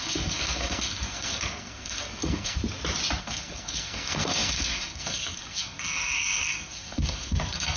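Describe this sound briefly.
Two ferrets play-fighting and scampering on a tiled floor: claws skittering and pattering on the tiles, with irregular knocks and a few heavier bumps as they tumble.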